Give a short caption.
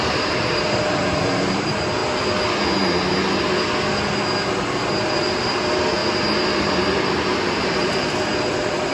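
Bissell MultiClean upright vacuum cleaner running steadily as it is pushed over carpet: a constant motor hum with a thin high whine above it.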